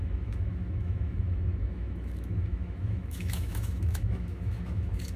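Small plastic parts handled in the fingers, giving short crinkling, scraping bursts from about two seconds in, the busiest a little past the middle, over a steady low hum.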